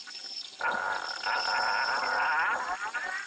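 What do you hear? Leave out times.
Small metal lathe turning a steel bar, the cutting tool squealing and chattering against the metal in wavering, whistle-like bouts.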